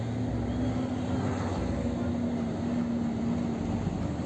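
Isuzu concrete mixer truck driving by on a road: a steady engine drone over an even broad noise, with no change in pitch.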